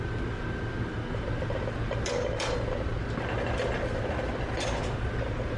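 Shopping cart rolling along a store aisle: its wheels and frame rattle, with a few short clicks and knocks, over a steady background hum.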